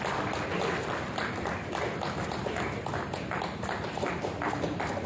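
Scattered applause from an audience, individual hand claps heard separately and irregularly, several a second.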